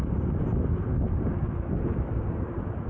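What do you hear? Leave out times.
Loud, steady wind rumble buffeting an action camera's microphone while riding a KingSong S22 electric unicycle.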